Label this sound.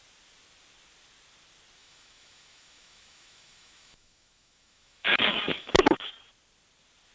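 shout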